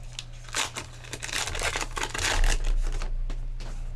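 The plastic wrapper of a Topps Archives baseball card pack being torn open and crinkled by hand: irregular rips and crackles, with one burst about half a second in and a denser run from about a second in, loudest near two seconds in.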